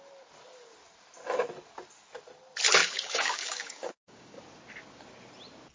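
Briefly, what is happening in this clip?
A caught fish released back into the water.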